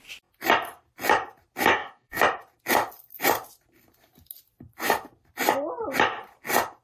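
Chef's knife slicing lemongrass stalks into thin rounds on a bamboo cutting board: steady knocks of the blade on the wood, about two a second, with a pause of a second or so midway.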